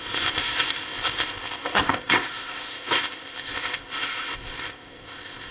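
A plastic food bag rustling and crinkling as hands open it around a marinated chicken, with two sharp clicks about one and a half seconds in.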